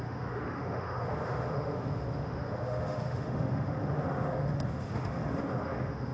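Airbus H145 twin-turbine helicopter flying in on its approach to land, a steady rotor and engine drone with a faint humming tone in it.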